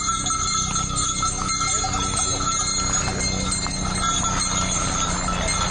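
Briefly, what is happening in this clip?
Bells on a riding horse's harness jingling as it walks, with hooves clopping on the stone path. A steady low rumble runs underneath.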